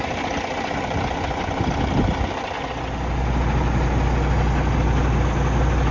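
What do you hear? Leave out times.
Cummins X15 inline-six diesel idling steadily.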